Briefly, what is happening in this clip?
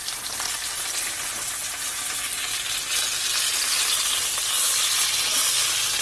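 Flour-dredged pieces of snapping turtle frying in hot oil in a cast iron skillet: a steady sizzle that flares up several times as more pieces are laid into the pan.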